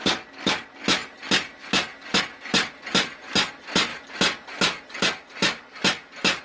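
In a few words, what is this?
power hammer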